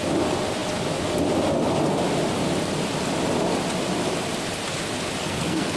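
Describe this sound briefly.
Thunder rumbling repeatedly over steady rain.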